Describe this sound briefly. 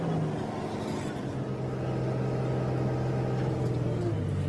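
Truck-mounted crane's diesel engine running steadily.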